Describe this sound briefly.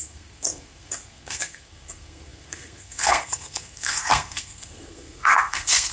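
Glossy slime being squeezed, stretched and folded by hand, making sticky wet clicks and pops at irregular intervals.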